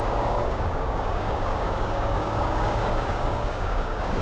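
Honda CBF600's four-cylinder engine running under way, with a steady low rumble of wind on the mirror-mounted camera. A faint engine tone climbs slowly as the bike gathers speed.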